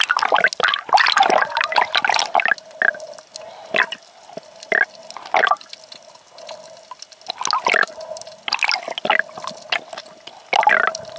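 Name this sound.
water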